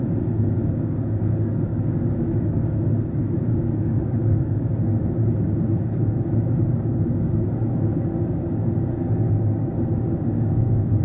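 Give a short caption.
Steady cabin noise inside a Boeing 777-300ER: the even drone of its GE90-115B turbofan engines and rushing air, with a few faint steady tones above it.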